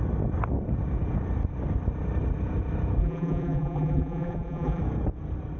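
Steady rumble of wind and road noise while riding on a motorcycle taxi, dropping a little in level near the end.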